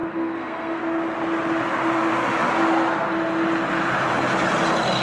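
Experimental ambient sound-art track: a steady held drone tone under a loud wash of rushing noise that comes in suddenly and swells through the middle.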